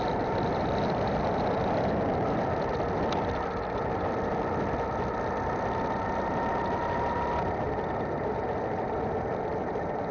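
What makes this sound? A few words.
go-kart engine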